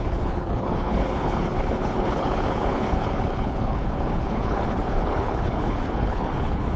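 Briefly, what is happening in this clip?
Motorcycle engine running on the move, its pitch rising and falling as it speeds up and changes gear, with wind rushing over the microphone.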